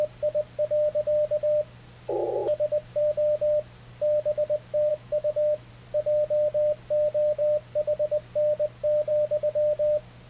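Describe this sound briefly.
Morse code (CW) from an Icom IC-7300: a single mid-pitched tone keyed on and off in dots and dashes, at about 20 words per minute, over a low steady hum.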